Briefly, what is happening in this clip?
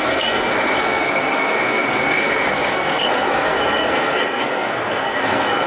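Steady whine and hum of machinery running, with several thin steady tones.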